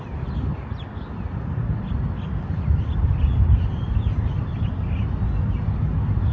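Steady low rumble of wind buffeting the microphone on an open golf course, with faint bird chirps. Near the end comes one sharp click: a golf club striking the ball.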